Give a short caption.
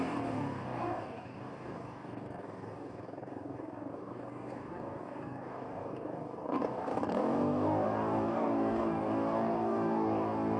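Quad bike (ATV) engine revving up and down while riding off-road, its pitch climbing and falling with each blip of the throttle.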